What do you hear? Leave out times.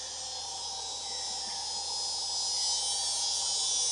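Amazon rainforest insect chorus: a dense, steady high-pitched shrilling with many short chirps repeating and a lower steady drone beneath.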